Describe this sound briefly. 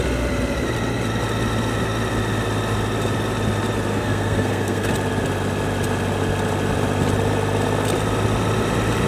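A motorcycle engine heard from an onboard camera while riding.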